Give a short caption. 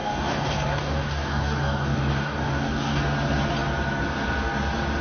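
Manchester Metrolink M5000 tram moving off across the trackwork, its running gear giving a steady hum.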